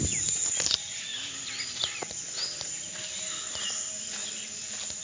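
Steady high-pitched drone of insects, with scattered short bird chirps over it.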